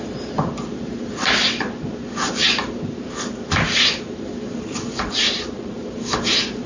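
Kitchen knife slicing white button mushrooms on a plastic cutting board: faint, irregular taps as the blade goes through and meets the board, the loudest a little over three seconds in.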